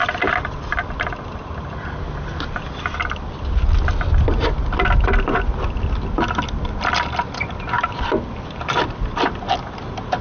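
Irregular clicks, taps and light knocks of a rebuilt plastic ABS control module being handled and fitted onto the metal ABS hydraulic unit, with a low rumble between about three and a half and five and a half seconds in.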